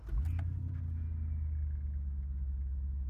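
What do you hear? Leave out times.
2003 GM truck's engine started: a short spell of starter cranking.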